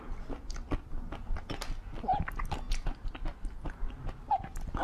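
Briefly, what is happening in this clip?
Close-miked eating sounds: biting and chewing a jelly dessert, a dense run of quick wet clicks and crunches.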